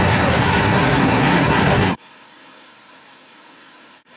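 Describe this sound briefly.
Loud rushing of a small boat under way.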